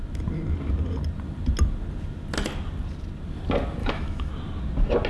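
Scattered small clicks and ticks from a wire whip-finish tool and tying thread being worked at the head of a trout fly, about half a dozen at irregular intervals, the loudest about halfway through.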